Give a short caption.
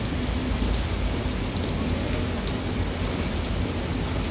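Steady rain falling on wet stone paving, an even hiss with scattered sharper drop hits.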